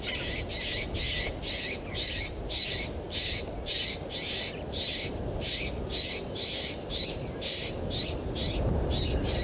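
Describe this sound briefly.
Blacksmith lapwing calling.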